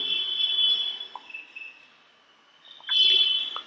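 High-pitched steady whine of an ultrasonic endodontic tip activating irrigant in a root canal, in two stretches: about two seconds, then a shorter spell near the end.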